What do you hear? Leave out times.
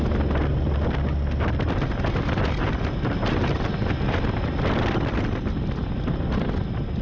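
Semi truck's diesel engine droning at road speed while hauling a loaded lowboy trailer, with heavy wind rushing over the microphone.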